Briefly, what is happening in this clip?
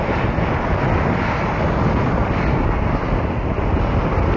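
Wind buffeting the microphone of a camera carried on a moving bicycle: a loud, fluttering low rumble with no clear tones.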